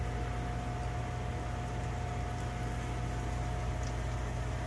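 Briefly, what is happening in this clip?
Battered chicken strips frying in very hot olive oil in a pan, a steady hiss of bubbling oil. Under it runs the constant hum and buzz of the RV stove's fan.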